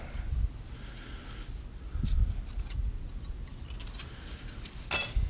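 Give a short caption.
Loose screws, nails and small metal hardware rattling and clinking in a tiered organizer tray as a gloved hand rummages through it, with scattered sharp clicks and a few short bursts of clatter.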